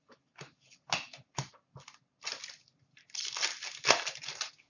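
Trading cards being handled: a scatter of short scrapes and rustles of card stock sliding against card, denser for a second or so near the end.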